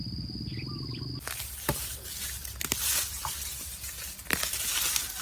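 A steady high insect whine over a fast, low pulsing animal call, which stops abruptly after about a second and a half. Then comes the rustling of leafy weeds being pulled up by the roots by hand, with scattered sharp snaps and crackles.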